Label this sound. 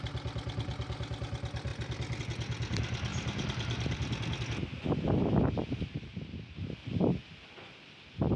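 motorcycle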